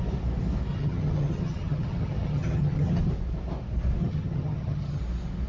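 Steady low rumble, with a few faint soft noises over it.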